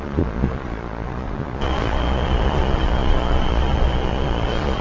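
Steady low engine rumble. About two seconds in it jumps louder and a constant high whine joins it.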